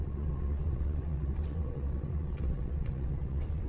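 Inside a BYD Alexander Dennis Enviro200EV battery-electric bus on the move: a steady low road rumble, a faint steady whine and a few light rattles.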